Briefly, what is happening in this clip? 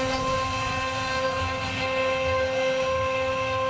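CNC router spindle running at speed with a steady whine as its carving bit cuts relief patterns into a wooden door panel.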